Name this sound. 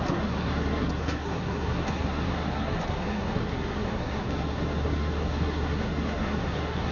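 truck engine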